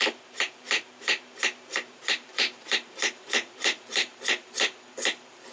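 Single-bevel damascus chef's knife slicing a tomato on a wooden cutting board: about seventeen quick, even strokes, roughly three a second. Each stroke is a short cut through the fruit onto the board.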